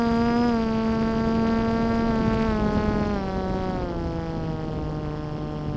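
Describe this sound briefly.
Electric brushless outrunner motor and propeller of an FPV flying wing running with a steady buzzing whine.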